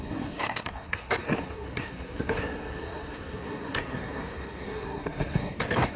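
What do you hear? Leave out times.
Skateboard wheels rolling on smooth concrete with a steady rumble, broken by sharp clacks of the board's tail popping and landing. There are a few single clacks.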